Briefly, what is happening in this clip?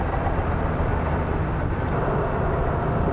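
Farm tractor's diesel engine running steadily under load as it hauls and tips a silage trailer.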